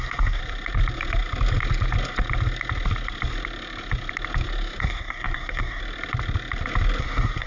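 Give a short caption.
Kawasaki KDX 200 single-cylinder two-stroke dirt bike engine running while riding over a snowy trail.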